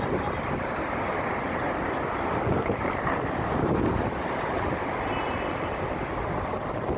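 City street traffic with wind buffeting the microphone: a bus driving past, and a car passing close around the middle.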